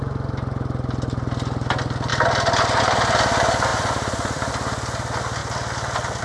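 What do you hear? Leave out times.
A tractor engine runs steadily.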